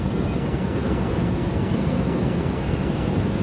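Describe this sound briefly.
Steady drone of a Boeing B-29 Superfortress's four Wright R-3350 radial engines in flight, heard mostly from inside the aircraft.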